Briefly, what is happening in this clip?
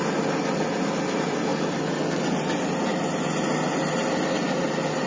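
Swaraj 8100 EX combine harvester running steadily while it cuts and threshes wheat: a continuous, even engine and machinery drone.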